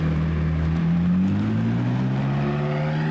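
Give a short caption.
McLaren 675LT Spider's twin-turbo V8 idling.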